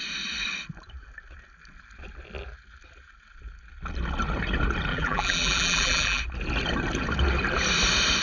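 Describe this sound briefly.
A diver breathing through a scuba regulator underwater.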